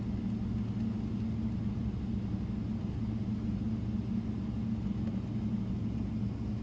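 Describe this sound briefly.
Steady low drone heard inside the cabin of a Boeing 777-300ER with its GE90 engines running, even in level throughout.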